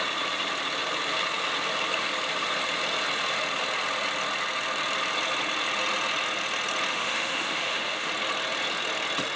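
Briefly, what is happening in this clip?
Massey Ferguson 2705 tractor's six-cylinder diesel engine idling steadily.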